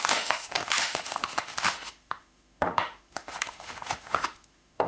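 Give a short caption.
Soap wrappers crinkling and tearing as bars of soap are unwrapped by hand.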